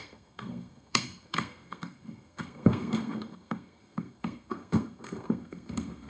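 Screwdriver with a size 2 hex bit on an extension turning out the screws inside a gel blaster's plastic pistol grip: irregular small clicks and taps of the tool working in the grip.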